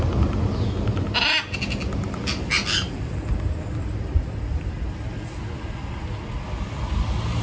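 Parrot chick giving short, pulsed begging calls while being syringe-fed: a few bursts about one to two and a half seconds in, and again near the end, over a steady low background rumble.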